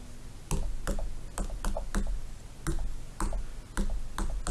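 Pen stylus tapping letters on a tablet's on-screen touch keyboard: about a dozen sharp taps on the glass at an irregular typing pace.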